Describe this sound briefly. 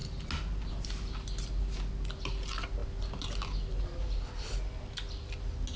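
Metal spoon and fork clinking and scraping on a ceramic plate of rice, with chewing in between.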